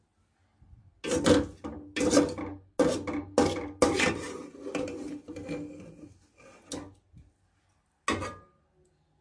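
A slotted serving spoon scrapes and knocks against a metal cooking pot as curry is ladled out and spread over rice. There is a quick run of strokes for several seconds, then a single knock a little later.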